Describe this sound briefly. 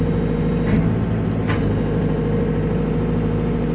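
Volvo excavator's diesel engine running steadily.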